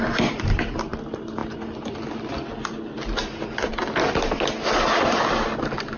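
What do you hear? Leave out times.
Plastic toy packaging being cut with scissors and handled: scattered sharp clicks and snips with stretches of crinkling rustle.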